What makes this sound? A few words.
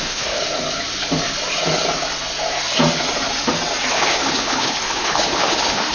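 water tap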